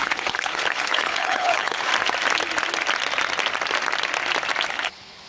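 Crowd applauding: dense, sustained hand-clapping that cuts off abruptly about five seconds in.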